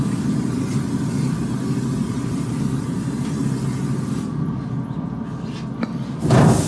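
Aerosol olive-oil cooking spray hissing onto hot pellet-grill grates for about four seconds, over a steady low hum. Near the end steaks land on the grates with a sudden loud sizzle that keeps going.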